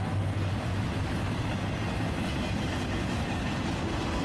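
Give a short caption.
Intermodal freight train rolling past, its flatcars carrying highway trailers and containers: a steady rumble and clatter of wheels over the rail.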